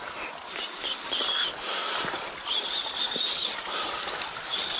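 Steady rush of a small hill stream, with footsteps on a stony path and a few short, high bird calls.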